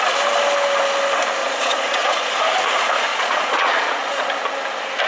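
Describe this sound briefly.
Link-Belt 210 LX excavator running, its diesel engine and hydraulics making a steady noise with a whine that comes and goes.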